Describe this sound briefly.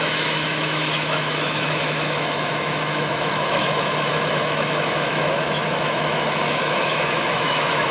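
Airbus A321-211's twin CFM56-5B jet engines running steadily at low power as the airliner rolls along the ground: a constant low hum under several high, steady whining tones.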